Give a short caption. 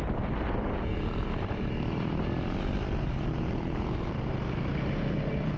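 Motorcycle engine running under way.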